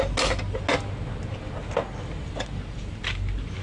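Sharp plastic clicks and knocks from handling a Brother P-touch label printer and its TZe tape cartridge while opening the tape compartment: a quick cluster of loud clicks in the first second, then scattered lighter ones.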